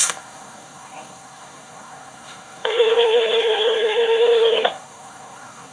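Telephone ringback tone from a phone held on speaker: one steady ring about two seconds long in the middle, as the outgoing call rings at the other end. A brief soft noise comes just at the start.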